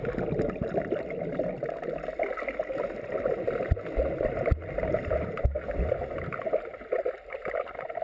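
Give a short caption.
Muffled churning and gurgling of pool water heard underwater through a GoPro's waterproof housing, as swimmers kick and stroke overhead. It starts with a loud splash as the camera goes under.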